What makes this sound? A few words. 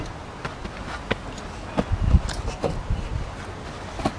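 handling noise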